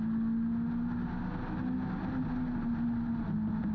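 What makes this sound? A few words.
race car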